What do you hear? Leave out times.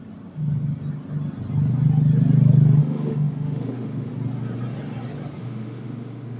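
A motor vehicle's engine rumbling past.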